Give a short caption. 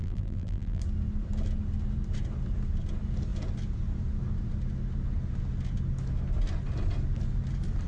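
Vintage AEC Routemaster double-decker bus on the move, heard from the upper deck: a steady diesel engine drone with scattered rattles and knocks from the body.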